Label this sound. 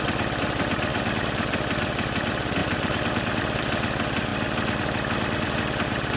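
snowblower engine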